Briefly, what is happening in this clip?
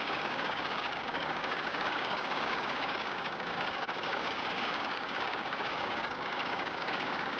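Horse-drawn mechanical reaper clattering steadily as it cuts standing wheat: the reciprocating sickle-bar knife and its wheel-driven gearing and rake arms.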